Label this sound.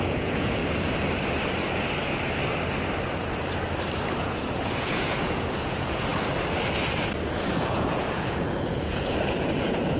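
ocean surf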